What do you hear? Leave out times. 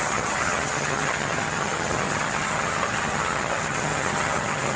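Motorised corn sheller running steadily under load, its engine and threshing drum making a loud, even mechanical noise as unhusked corn cobs are fed through.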